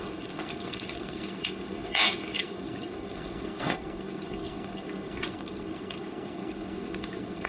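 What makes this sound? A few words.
boiling soup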